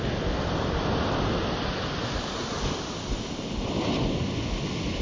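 Ocean surf breaking and washing up a sand beach, a steady rushing wash, with wind buffeting the microphone.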